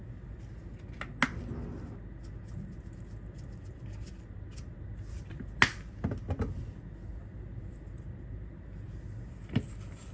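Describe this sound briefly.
Shredded cabbage and carrot being tossed and mixed by hand in a glass bowl for a cabbage-carrot rapé.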